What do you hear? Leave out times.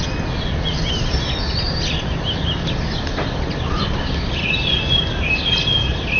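Small birds chirping and singing, with repeated short trills throughout, over a steady low background rumble.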